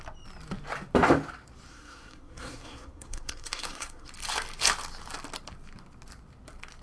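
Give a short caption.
Foil trading-card packs crinkling and rustling as they are taken out of a cardboard hobby box and torn open, with irregular crackling and several louder tearing strokes.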